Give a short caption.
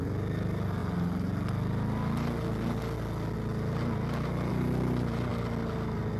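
Honda CB400 motorcycle engine heard from the rider's seat at low speed, its pitch rising and falling several times as the throttle is opened and closed.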